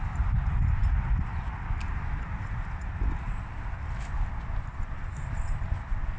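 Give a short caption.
Footsteps of a person walking on grass, a steady run of soft thuds, over a constant outdoor hiss.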